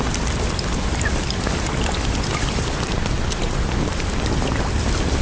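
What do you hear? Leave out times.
Steady rain-like water noise with a deep low rumble and scattered faint ticks, holding an even level throughout.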